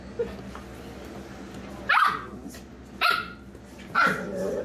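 Dog barking in a play fight between a corgi and a long-haired dachshund: three sharp barks about a second apart, starting about two seconds in.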